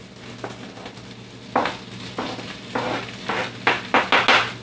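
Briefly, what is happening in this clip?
Leftover roast chicken scraped off a cutting board into a hot skillet of charred peppers and onions.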